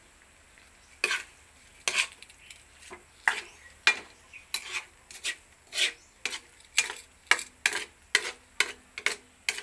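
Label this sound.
frying food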